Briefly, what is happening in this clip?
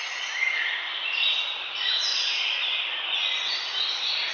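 Dense chorus of many small birds chirping and calling at once, short overlapping calls that keep up without a break.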